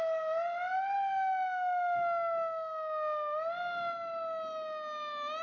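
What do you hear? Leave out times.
Aerial ladder fire truck's siren winding up quickly and sliding down slowly, over and over.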